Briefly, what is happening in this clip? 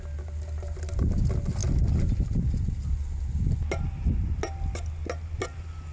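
Chopped onions, green chillies and capsicum frying in oil in an aluminium pot, with a steel spoon scraping and clanking against the pot in quick strokes as they are stirred.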